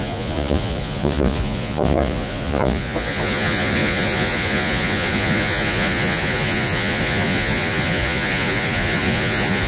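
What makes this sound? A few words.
flowing water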